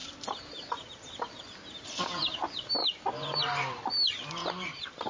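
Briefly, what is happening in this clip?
A brood of chicks peeping in many short, high, falling chirps while a mother hen clucks low at a steady pace.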